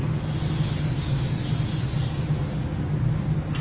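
Steady low room hum, with the faint scratch of a whiteboard marker drawn along a straightedge during the first couple of seconds.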